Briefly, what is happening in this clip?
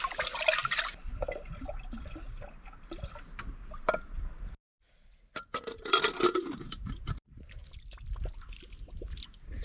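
Water splashing and trickling, as in hand-washing food in a pot.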